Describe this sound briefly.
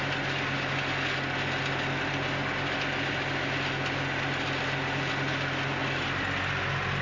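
Tractor engine running steadily at constant speed, driving a Maschio BC 160 rear-mounted shredder through the PTO.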